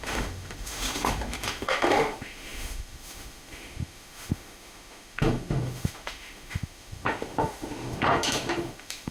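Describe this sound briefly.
Scattered knocks, scrapes and clatter of an electric sander and its cord being lifted from a pile of power tools and set down on a wooden workbench. The sander's motor is not running.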